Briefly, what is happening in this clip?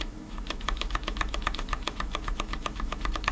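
The long stabilized keys (Backspace, Enter, Shift) of a mechanical keyboard with Gateron Black linear switches in a full-acrylic case, pressed over and over in quick succession: a dense run of clacks with a few short pauses. The reviewer finds the stabilizers almost free of wire rattle and spring ping.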